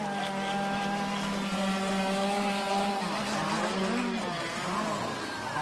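Radio-controlled model speedboat engine running at speed: a steady, high engine note for about three seconds, then the pitch wavers, dipping and rising as the boat turns and the throttle changes.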